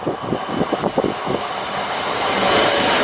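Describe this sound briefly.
Class 66 diesel-electric freight locomotive (EMD two-stroke diesel) passing at speed with an intermodal container train.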